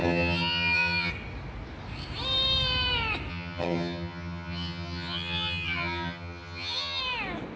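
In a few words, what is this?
kitten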